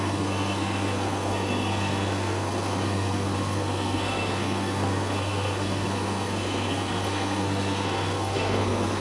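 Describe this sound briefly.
CNC router spindle motor spinning up.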